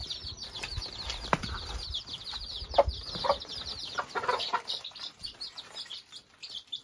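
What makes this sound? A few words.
chicks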